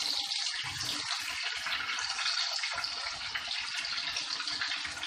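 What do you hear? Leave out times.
Chicken pieces frying in hot oil in a wok-shaped pan, a steady sizzle with crackling, as the fried pieces are lifted out with a metal spoon.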